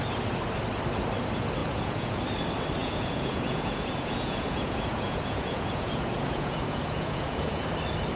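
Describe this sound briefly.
Insects trilling steadily, a constant high-pitched tone that never breaks, over a low hiss.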